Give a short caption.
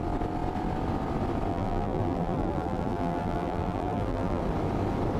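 Honda Rebel 1100 DCT motorcycle's parallel-twin engine running at steady highway speed under a heavy rush of wind over the microphone.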